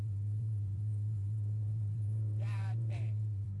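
Steady low drone of a car driving, heard from inside the cabin: a constant low hum from the engine and road. A short vocal sound near three seconds in.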